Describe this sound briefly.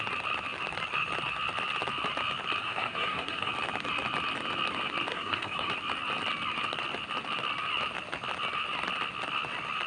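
Steady night rain, a dense crackle of drops, over a continuous high-pitched chorus of calling frogs.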